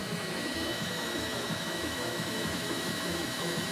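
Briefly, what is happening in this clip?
FDM 3D printer running a print: its stepper motors whir in short bursts of quickly changing pitch over the steady whir of the print-head cooling fan.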